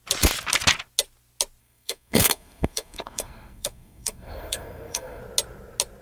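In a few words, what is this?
clock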